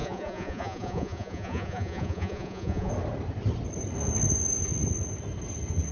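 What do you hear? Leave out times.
Passenger train running along the track, heard from an open carriage door: a steady low rumble of wheels and carriage, occasional clicks over rail joints, and a thin high squeal that comes and goes, as the train draws into a station.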